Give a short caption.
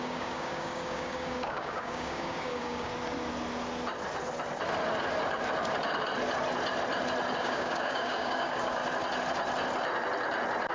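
Excavator-mounted REMU screening bucket running: its hydraulically driven Hardox steel screening discs turn and rattle as compost is sifted through, over the steady hum of the excavator's engine and hydraulics.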